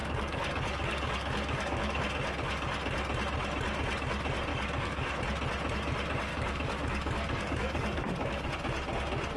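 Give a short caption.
An engine idling steadily, with a rapid, even knocking beat.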